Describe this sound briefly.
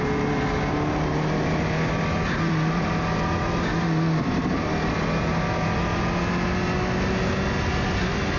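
Subaru GC8 Impreza rally car's turbocharged flat-four engine pulling hard on a tarmac stage. Its note climbs under acceleration and drops sharply several times as the driver shifts or lifts for bends, over steady road and wind noise.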